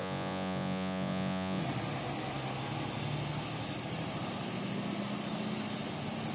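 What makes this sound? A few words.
garbage truck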